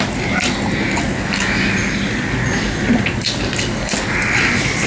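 A person eating by hand, biting into and chewing a fried piece of food. Soft wet chewing noises are broken by several sharp mouth clicks and smacks, spaced irregularly.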